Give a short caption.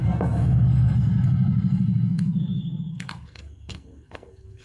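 A thin blade prying the plastic camera-module cover off a Realme C35 phone: small clicks and scrapes.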